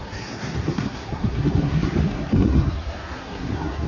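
Wind buffeting the microphone of a handheld phone carried outdoors, an uneven low rumble that rises and falls in gusts.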